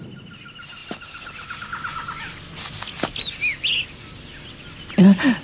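Night-forest ambience in an anime soundtrack: a high, rapidly pulsing trilling call for about two seconds, then a few short chirps. About five seconds in comes a brief thump.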